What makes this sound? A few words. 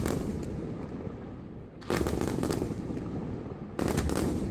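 fireworks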